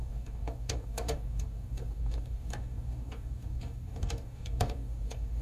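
Light, irregular clicks and ticks of a resistor being fitted into an alarm control panel's screw terminal block and worked with a small screwdriver, over a steady low hum.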